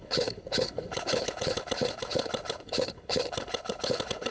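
Airsoft rifle firing: two single shots, then two long strings of rapid shots at about eight a second, with a brief pause between them.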